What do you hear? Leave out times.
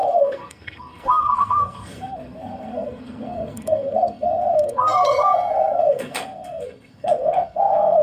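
Several spotted doves cooing, their phrases overlapping almost without pause, with a higher note opening many of the phrases.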